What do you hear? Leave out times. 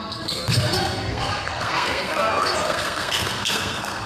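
A basketball being dribbled and bounced on a hardwood gym floor in a game, with shouts and talk from players and spectators around it in the gymnasium.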